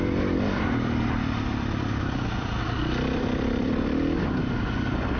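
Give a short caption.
Husqvarna FE350 four-stroke single-cylinder dirt bike being ridden, its engine revving up and falling back repeatedly as the throttle opens and closes.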